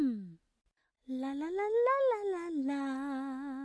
Sound effects > Human sounds and actions
The act of clearing throat, then singing lalalalalalala